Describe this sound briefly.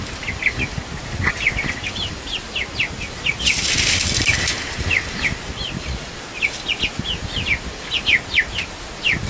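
Cockatiel chirping in quick runs of short, high notes.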